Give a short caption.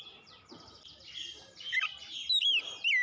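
Oriental magpie-robin singing.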